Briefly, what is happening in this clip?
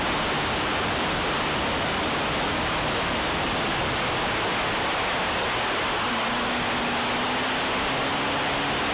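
Onboard sound of an open-wheel race car at speed: a loud steady rush of wind and road noise over the microphone, with the engine note underneath climbing and dropping back several times as it goes up and down the revs through the gears.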